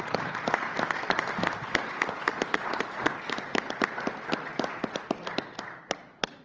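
Audience applauding: many hands clapping together, dying away about five and a half seconds in, with a couple of last single claps.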